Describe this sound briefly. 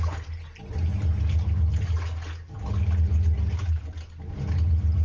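Washing machine churning.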